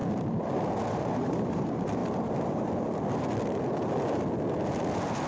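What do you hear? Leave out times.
Steady, loud wind rush buffeting a phone's microphone on a moving motorcycle, mixed with the road and engine noise of the ride.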